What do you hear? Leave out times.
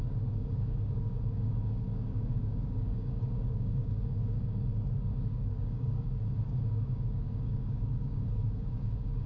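Car driving on a road: a steady low rumble of tyres and engine, with a faint steady tone above it.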